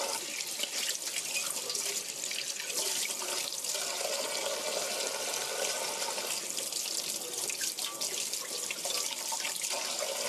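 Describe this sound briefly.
Kitchen tap running into a stainless steel sink, the water splashing over raw chicken pieces as they are rinsed by hand.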